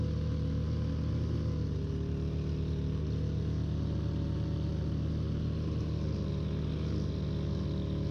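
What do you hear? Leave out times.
String trimmer running steadily while its line cuts grass along a lawn edge.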